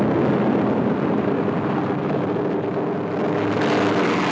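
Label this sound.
aircraft engine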